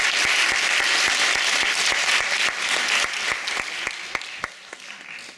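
Audience applauding at the end of a lecture, with sharp claps close to the microphone at an even rate of about four a second over the crowd's clapping. The applause fades steadily and cuts off just before the end.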